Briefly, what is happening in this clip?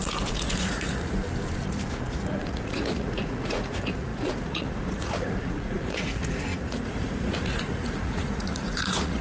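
Close-miked biting and chewing of a KFC Double Down burger, its crispy fried-chicken breading crunching and crackling in the mouth.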